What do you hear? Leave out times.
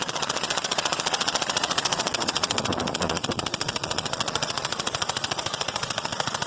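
1918 Gnome rotary aircraft engine running loudly on a test stand, a fast even rattle of firing strokes.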